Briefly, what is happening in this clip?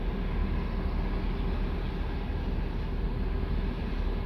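Steady drone of a car's idling engine and air-conditioning fan, heard from inside the cabin.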